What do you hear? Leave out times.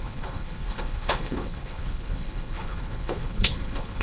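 A few light, irregular clicks and taps, the incidental sounds of a person's hands and mouth while signing, over a steady low hum and a faint high whine.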